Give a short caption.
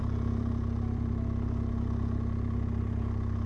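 BMW R1200GS boxer-twin engine running under load as the motorcycle climbs a rough track, steady and loud.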